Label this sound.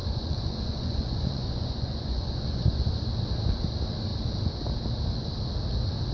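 background noise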